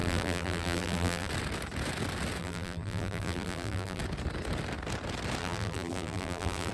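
Outdoor wind buffeting a phone microphone: a loud, continuous rumbling rush with irregular gusts.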